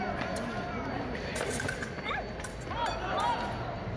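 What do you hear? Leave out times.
Fencing bout: a few sharp metallic clashes of blades and foot strikes on the metal strip.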